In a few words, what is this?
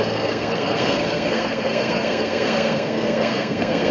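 gas venting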